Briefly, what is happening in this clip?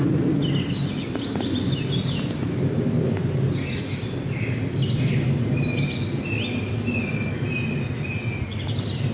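Small woodland birds singing and chirping in broadleaf forest.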